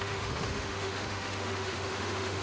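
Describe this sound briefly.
Steady hiss of rain together with a coach bus's diesel engine pulling up a steep climb.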